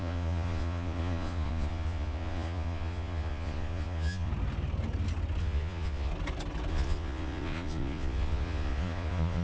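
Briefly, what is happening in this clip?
UTB 445 tractor's diesel engine running steadily, heard from inside the cab.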